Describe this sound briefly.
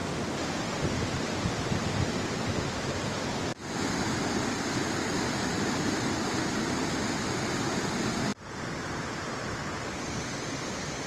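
Steady rush of water falling from a tall mountain waterfall onto boulders, in several clips cut together.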